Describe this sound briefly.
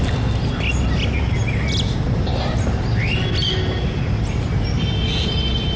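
Outdoor ambience: birds calling in short chirps.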